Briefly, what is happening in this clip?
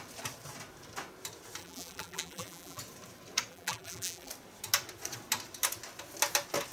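Irregular clicks, creaks and rustles of hands bending an air conditioner's insulated copper refrigerant pipes, done gently so the pipe does not kink.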